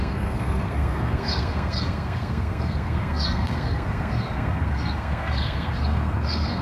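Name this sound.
bird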